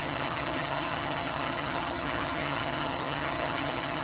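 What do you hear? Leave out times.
Air-driven aquarium sponge filter bubbling steadily over a constant hum.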